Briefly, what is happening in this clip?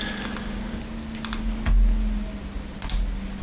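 A few short computer mouse clicks, two of them with a dull thump, over a faint low steady hum.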